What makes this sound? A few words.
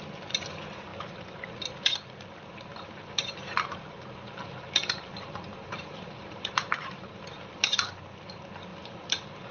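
spoon stirring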